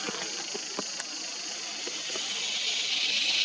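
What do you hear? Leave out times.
A large cicada singing.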